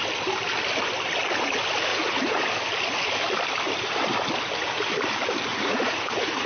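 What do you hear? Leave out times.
Fast floodwater rushing across flooded paddy fields in a strong current. It makes a steady rush with many small splashes and gurgles.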